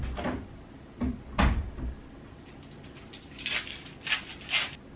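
A door knocking and thudding shut in the wind: two heavy low thumps in the first two seconds, then three sharper, lighter clacks about three to five seconds in.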